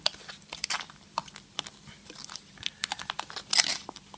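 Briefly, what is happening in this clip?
Kaya heavy-duty aluminium hookah foil crinkling and crackling in many irregular sharp crackles as it is stretched tight over a hookah bowl by hand.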